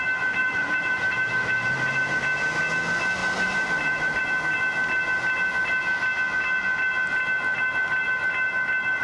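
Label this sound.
crossing bell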